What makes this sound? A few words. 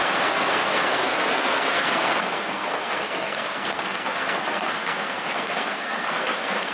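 frying vegetables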